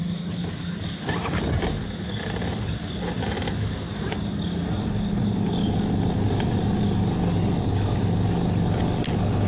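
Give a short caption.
Insects buzzing in a steady high drone, over a low electric hum, likely the bass boat's trolling motor, that cuts in and out.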